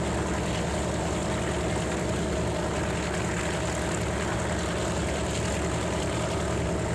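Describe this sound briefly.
Warbird radial piston engines idling steadily as they warm up on the ramp, a constant low, many-toned rumble with no change in pitch.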